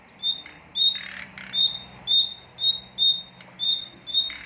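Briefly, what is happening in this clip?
Small cage birds calling constantly.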